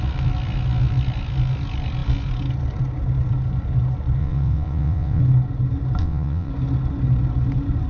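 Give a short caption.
A vehicle engine running at a steady cruise with constant road and wind noise, a low hum with a steady pitch.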